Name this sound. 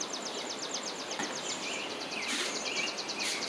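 bird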